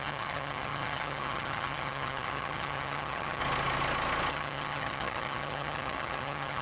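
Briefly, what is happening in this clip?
Ford farm tractor's diesel engine running steadily while it works its front loader.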